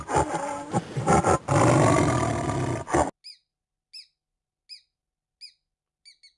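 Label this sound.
tiger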